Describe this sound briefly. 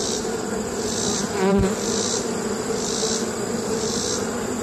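Honeybee colony on an open hive frame humming steadily, the low even buzz of many bees at once.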